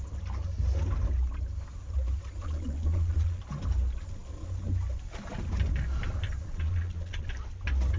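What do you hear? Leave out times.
Wind buffeting the microphone on a boat at sea: a steady, gusting low rumble, with scattered clicks and knocks from handling on deck.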